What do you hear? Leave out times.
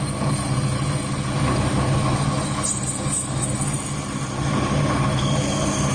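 Mini lathe running with a steady motor hum while a parting tool cuts into a spinning Delrin (acetal) bushing.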